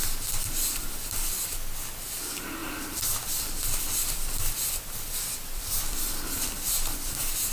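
Crocheting with a metal crochet hook: quiet, scratchy rustling of yarn drawn through the loops, with many faint ticks as the hook catches and pulls the yarn.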